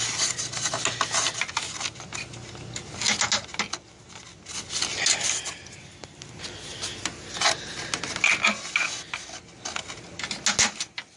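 Scattered small clicks and metallic clinks of a bolt and hand tools being handled as a radiator mounting bolt is worked into its hole and started by hand. The clicks come irregularly, in short clusters.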